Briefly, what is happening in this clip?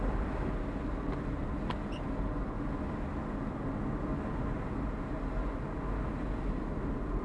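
Car driving on a rain-wet road, heard from inside the cabin: a steady run of engine and tyre noise.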